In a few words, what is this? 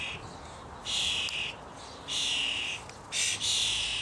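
starling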